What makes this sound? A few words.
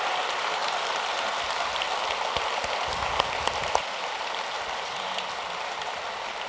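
applause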